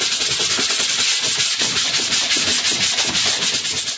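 A sanding block rubbed back and forth over the kayak's plastic hull in quick, even strokes, roughening the plastic so the glue for the transducer pad will stick.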